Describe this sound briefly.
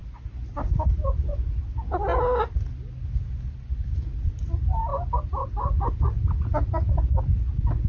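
Chickens clucking.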